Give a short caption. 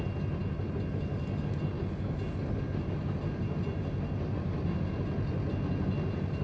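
Coal hopper cars of a BNSF freight train rolling past at a steady pace, a continuous low rumble of steel wheels on rail.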